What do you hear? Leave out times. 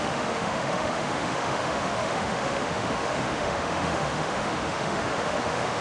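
River whitewater rushing through and below a slatted gate and fence, a loud, even rush of water that never lets up.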